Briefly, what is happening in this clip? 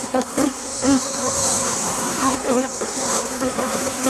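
A dense mass of honey bees buzzing in a loud, steady hum as they are released from a removal box onto a hive. The bees are defensive, which the beekeepers suspect may be a sign of partly Africanized bees. A few light knocks come from handling the hive boxes.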